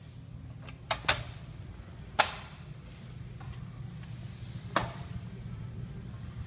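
Aluminium banner-stand parts clacking as they are handled and set down on a table: a few sharp knocks at uneven intervals, over a steady low hum.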